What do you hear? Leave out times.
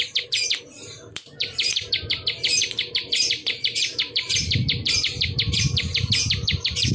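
Ciblek sawah prinia giving its fast clicking call: long runs of dry, rapid, insect-like ticks, broken by brief pauses, with a low rumble underneath at times.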